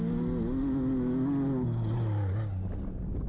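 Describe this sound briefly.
Off-road race vehicles' engines revving hard as they pass and pull away down a dirt track, the pitch climbing and dropping again and again through gear changes.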